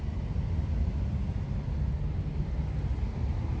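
Town-centre road traffic: a steady low engine rumble from nearby vehicles, among them a coach on the road beside the square.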